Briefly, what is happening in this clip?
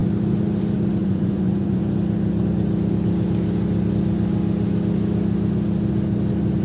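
Fishing boat's engine running steadily: a loud, even low hum that holds one pitch throughout.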